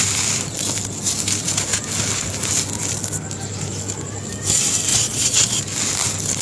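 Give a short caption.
Hands squeezing and crumbling a dry lump of sand-and-cement mix: gritty crunching and crackling in bursts, with short quieter pauses between.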